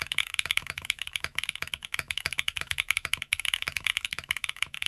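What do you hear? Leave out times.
Rapid, continuous typing on an Arc60 60% mechanical keyboard fitted with Sarokeys Strawberry Wine switches, first with an aluminium plate and later with a carbon-fibre plate. A single key click comes first.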